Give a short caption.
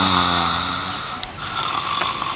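A man snoring in his sleep.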